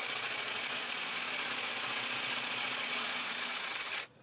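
Cordless jigsaw running steadily, its blade cutting along the edge of a tile. It stops abruptly about three and a half seconds in and starts up again just before the end.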